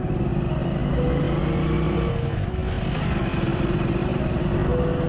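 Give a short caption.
Motorcycle riding along, its engine and the wind and road noise heard through a GoPro Hero 9 Black mounted on the rider's helmet.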